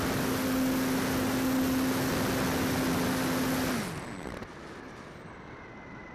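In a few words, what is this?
model airplane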